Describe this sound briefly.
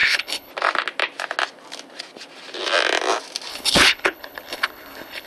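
Corrugated cardboard mailer being torn open along its tear strip.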